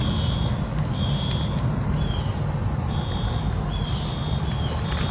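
Outdoor ambience: a steady high buzz of insects with a string of short, high chirps repeating irregularly, over a low background rumble.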